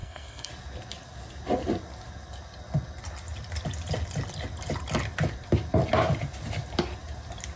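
Spoon stirring wet cornmeal in a plastic jug, with small clicks and scrapes against the sides, while cold water is poured in from a plastic measuring jug to work out the lumps. A couple of louder knocks about five and a half seconds in.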